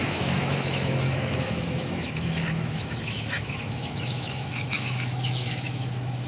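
Outdoor ambience of birds chirping and insects, with many short high chirps over a steady background.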